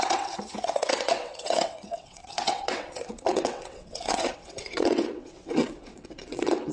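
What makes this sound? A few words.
ice chewing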